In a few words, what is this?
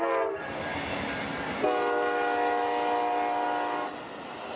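train horn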